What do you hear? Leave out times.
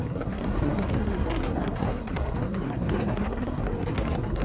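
Wind buffeting the microphone over the steady running noise of a Mumbai suburban EMU train moving along the track.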